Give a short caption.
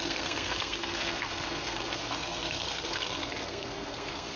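Breaded mozzarella sticks deep-frying in a saucepan of hot oil.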